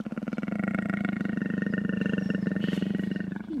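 A big cat growling steadily, a low, rapidly pulsing sound that holds one pitch for about three and a half seconds and stops just before the end.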